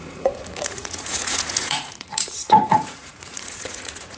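Plastic crinkling and rustling as black plastic gloves and sheeting are handled, with a sharp knock about two and a half seconds in.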